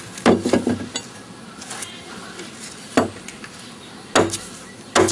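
Blade of a long-handled hand tool chopping into the wood of a dugout canoe hull as it is hollowed out: four sharp strikes at uneven spacing, the first followed by a few smaller knocks.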